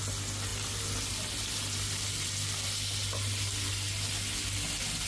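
Meat sizzling on the grill plate of a VEVOR 2-in-1 electric grill and hot pot, a steady hiss over a low steady hum, while broth steams in the central pot. The hiss swells briefly about three seconds in, and a small knock, a ladle against the pot, follows just after.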